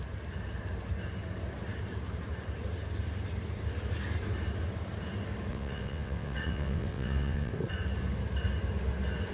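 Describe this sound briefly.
Amtrak GE Genesis P42DC diesel locomotives approaching and rolling along the station platform, their engine rumble growing steadily louder as they come alongside.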